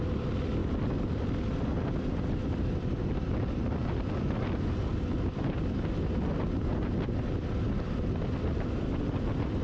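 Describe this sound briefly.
Motorcycle engine running at a steady cruising speed, mixed with wind rushing over the microphone. The sound is loud and even.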